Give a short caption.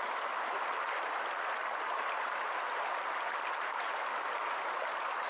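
Shallow rocky stream flowing over stones in small riffles: a steady, even rush of running water.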